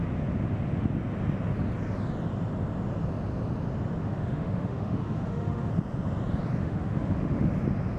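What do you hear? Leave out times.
Water discharging through a dam's open gates and crashing into the pool below: a loud, steady rush of churning whitewater, deepest in the low range.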